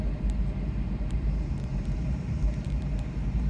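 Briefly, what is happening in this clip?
Cabin noise of a Boeing 737-800 rolling along the ground after landing: a steady low rumble from its engines and landing gear, with a few faint clicks.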